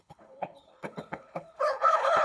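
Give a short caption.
Roosters crowing in turn, about seven crows in all, each drawn out and ending in a falling tail, with short clucking sounds in the gaps between them.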